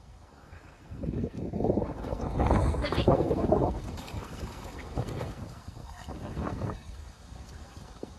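Wind buffeting a phone microphone: a low, gusty rumble that swells about half a second in, is loudest for the next few seconds and then eases off.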